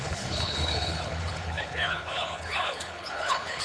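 Basketball shoes squeaking on a hardwood court in several short, sharp chirps about halfway through, as players cut and jostle to get open, over a steady arena crowd rumble.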